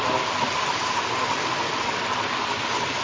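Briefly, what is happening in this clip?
Model freight train cars rolling past along the track: a steady, dense rattle of many small wheels, with a faint steady hum underneath.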